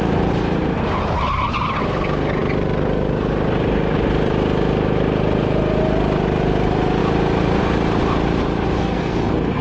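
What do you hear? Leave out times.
Go-kart motor heard from onboard at racing speed, droning steadily over tyre and road noise.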